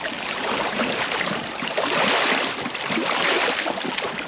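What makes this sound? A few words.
lake waves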